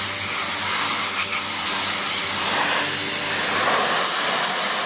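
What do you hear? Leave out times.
Pressure washer's high-pressure water jet hissing steadily against clay barrel roof tiles, blasting off lichen and grime, with the washer's motor running underneath.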